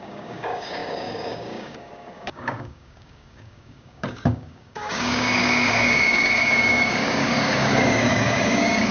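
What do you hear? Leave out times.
Cordless drill boring four holes in a row through a drilling template into a cabinet panel.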